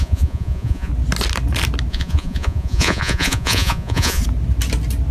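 Pokémon trading cards and a foil booster pack being handled, with quick clicks and rustles as the cards are slid and flicked. They come in two short flurries, about one and a half seconds in and again from about three to nearly four and a half seconds in.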